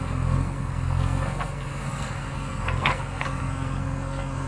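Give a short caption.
JCB 3DX backhoe loader's diesel engine running steadily while the backhoe digs.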